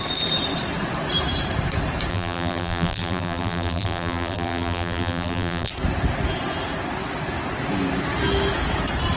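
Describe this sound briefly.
Steady low background rumble and hiss, with scattered light clicks and taps from a thick high-minus plastic lens and a clear plastic full-rim frame being handled and pressed together.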